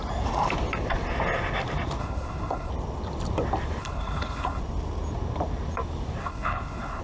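Water lapping and sloshing at the side of a small boat, under a steady low rumble. Scattered light clicks and knocks come through, and one sharp click about six seconds in is the loudest.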